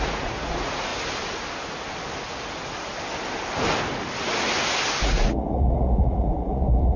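Pool water sloshing and surging in a ship's swimming pool as the vessel rolls in heavy seas: a steady hiss of churning water that swells briefly about three and a half seconds in as spray bursts up. About four and a half seconds in it cuts to a louder, muffled recording of low rumbling with gusty peaks, wind buffeting the microphone as pool water crashes on an open deck.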